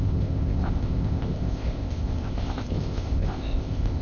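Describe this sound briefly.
Hyundai New Super Aerocity city bus heard from inside the cabin: its C6AF CNG engine and road noise make a steady low rumble that swells and eases as the bus moves through traffic, with cabin rattles.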